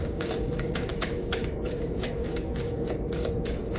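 A deck of tarot cards being shuffled by hand, overhand style: the cards slide and flick against each other in quick, irregular clicks, several a second.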